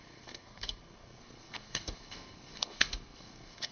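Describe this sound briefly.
Glossy Bowman Chrome baseball cards being flipped through by hand, each card slid off the front of the stack and onto the back, giving light, irregular clicks and scrapes of card against card.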